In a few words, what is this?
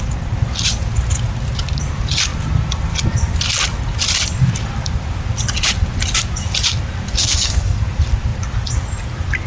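cardinal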